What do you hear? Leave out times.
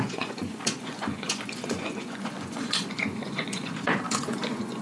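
Close-up eating sounds of a person slurping and chewing instant ramen noodles, with irregular wet mouth clicks and smacks throughout.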